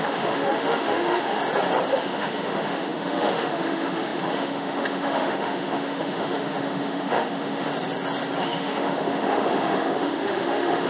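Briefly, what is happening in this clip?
Pressure washer running: a steady motor and pump hum under the hiss of water spray.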